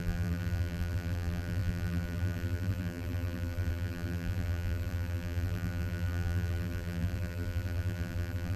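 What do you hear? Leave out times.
Airliner cabin noise on approach: a steady, deep rumble of jet engines and airflow heard from inside the cabin.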